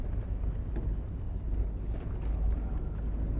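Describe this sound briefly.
Wind buffeting the microphone on a fishing boat at sea, over a steady low rumble, with a few faint knocks.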